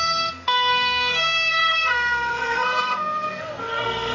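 Two-tone emergency siren, alternating between a high and a low note roughly every three-quarters of a second. The pattern weakens and changes about three and a half seconds in.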